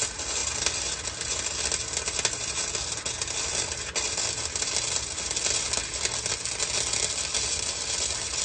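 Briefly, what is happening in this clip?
Flux-core wire-feed welder laying a continuous bead.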